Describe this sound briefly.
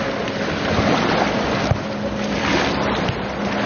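Motorboat under way on open water: wind rushing over the microphone and water noise against the hull, with a steady low engine hum underneath and a few small knocks.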